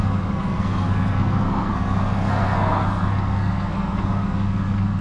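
Lamborghini engine idling steadily at one unchanging pitch, heard from inside the cabin.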